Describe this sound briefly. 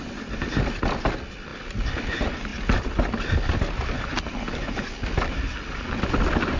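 Mountain bike rolling fast down a rocky dirt trail: the tyres rumble over dirt and stones, and frequent small knocks and rattles come from the bike as it is jolted.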